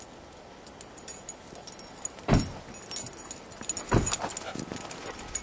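Light metallic jingling of a tracking dog's collar hardware as she moves along the blood trail, with two dull thumps about two and three and a half seconds in.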